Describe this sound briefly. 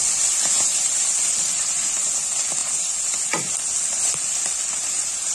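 Dried salt fish and onions sizzling in oil in a stainless steel wok, with occasional clicks and scrapes of a wooden spatula against the pan.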